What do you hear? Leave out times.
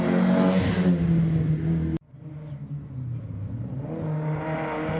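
Rally cars driven hard on a stage, one after another in short cut-together clips.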